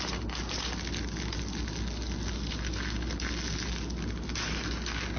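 Crisp deep-fried breadcrumb crust of a tuna bread pie crackling and crunching as the pie is torn apart by hand, a steady run of small crackles and clicks.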